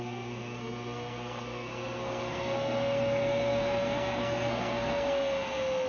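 Two-horsepower treadmill motor with its flywheel, run from the treadmill's controller board, spinning with a steady whine. The pitch climbs over the first few seconds, holds, then sinks slightly near the end, while a low hum underneath stops about five seconds in.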